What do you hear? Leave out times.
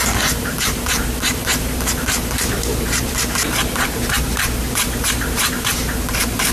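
Extra-fine-nib Faber-Castell Hexo fountain pen on drawing paper: a fast run of small nib ticks and short scratches as it dots stipple and draws short strokes.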